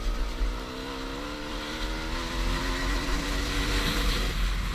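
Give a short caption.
Two-stroke enduro motorcycle at full throttle, the engine pitch climbing through each gear and dropping back at every shift, with heavy wind buffeting on the helmet microphone.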